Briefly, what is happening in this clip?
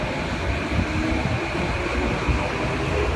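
Tokyo Metro Chiyoda Line subway train running, heard from inside the car.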